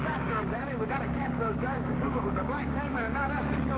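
Speedboat engine running at speed, a steady low drone, with voices talking over it.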